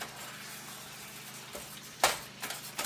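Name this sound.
spatula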